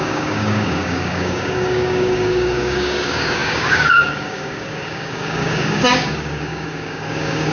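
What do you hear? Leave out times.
Heavy truck engines running at low speed.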